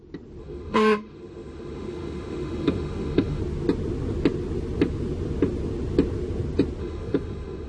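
A heavy-equipment diesel engine running steadily with a low rumble. About half a second in there is a short toot, and from about two and a half seconds in there are regular sharp ticks a little under twice a second.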